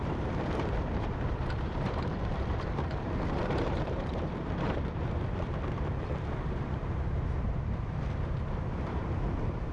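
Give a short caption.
Motorcycle engine running at a steady cruise with road and wind noise while riding.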